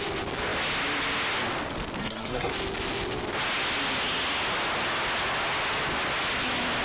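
Electric motor and propeller of a low-flying FPV model plane, heard through the onboard microphone under a loud, steady rush of wind and hiss. The motor's hum wavers around two and a half seconds in and is mostly buried by the rush from about three and a half seconds in, as the throttle eases.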